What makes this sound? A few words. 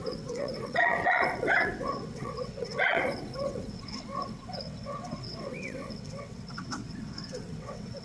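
dog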